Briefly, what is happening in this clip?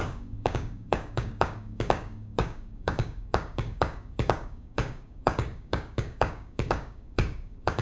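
Hands patting on the thighs in a five-against-four polyrhythm.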